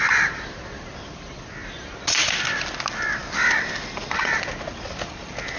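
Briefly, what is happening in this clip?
Birds calling in runs of rapid, harsh notes that come and go, with a few sharp cracks.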